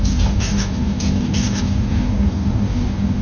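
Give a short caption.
Black felt-tip marker drawing on paper.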